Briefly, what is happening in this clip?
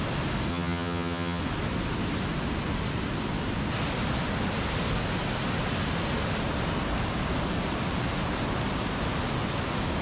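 Heavy water rushing through a dam's spillway: a loud, steady rush of whitewater.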